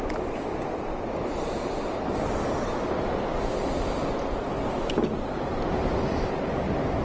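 Steady rush of wind and surf on the microphone, with a few sharp clicks as rusty shears snip through a blue crab's shell.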